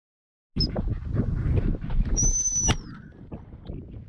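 A gundog handler's whistle: one short, high, steady blast of about half a second, a signal to the working spaniels. Behind it, rough wind and walking noise on a head-mounted microphone starts abruptly a little way in.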